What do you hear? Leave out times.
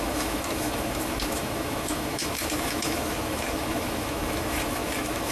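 Light metallic clicks and ticks of a T-handle driver running valve body bolts into a 48RE automatic transmission by hand, scattered through.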